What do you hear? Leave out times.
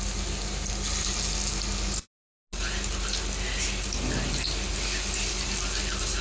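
Bottle-gourd pakora batter sizzling and crackling in hot oil in an iron kadai as fresh handfuls are dropped in, a steady hiss with scattered small pops.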